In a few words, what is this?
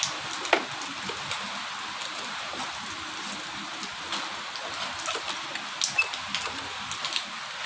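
rain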